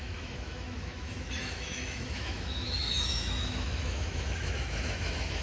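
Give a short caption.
Empty coal hopper cars of a CSX coal train rolling past, a steady heavy rumble of steel wheels on the rails with occasional clanks.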